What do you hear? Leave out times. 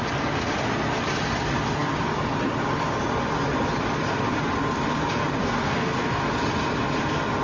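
Steady running noise of a heat-shrink tunnel and its wire-mesh conveyor, with a faint steady tone and a few light knocks.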